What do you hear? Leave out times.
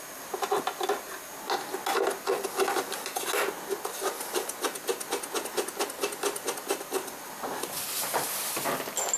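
Small hand screwdriver driving a screw into the case's inner panel.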